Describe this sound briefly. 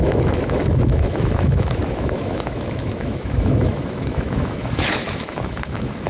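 Rain falling on a plastic tarp roof: many scattered drop ticks over a steady hiss.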